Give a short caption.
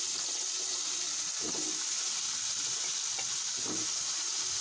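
Halved new potatoes frying in hot oil with onions in a pot: a steady sizzle, with a few short knocks.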